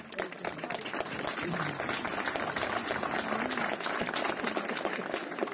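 A small crowd applauding: dense, steady clapping.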